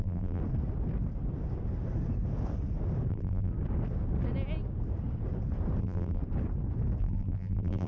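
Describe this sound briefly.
Wind buffeting a helmet-mounted action camera's microphone at a gallop, with irregular thuds from the horse's hoofbeats and tack underneath.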